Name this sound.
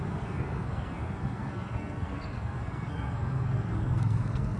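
traffic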